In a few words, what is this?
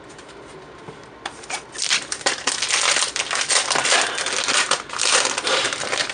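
booster pack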